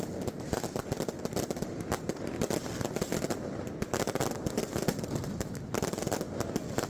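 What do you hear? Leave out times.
Fireworks and firecrackers going off without a break, a dense run of bangs and crackles over the noise of a crowd.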